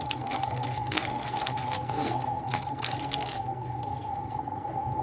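Thin plastic film from processed cheese slices crinkling as it is handled and peeled, in quick irregular crackles for about four seconds before it goes quieter. A steady high tone and a low hum run underneath.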